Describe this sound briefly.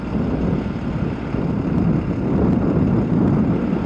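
Four-engine turboprop roar of a C-130 Hercules at takeoff power as it rolls down the runway and lifts off.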